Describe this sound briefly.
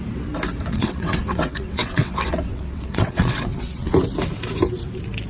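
A bunch of keys on a keyring jangling and clinking as one key is dragged along the packing tape of a cardboard box to slit it open, with scraping on tape and cardboard. The clinks come irregularly.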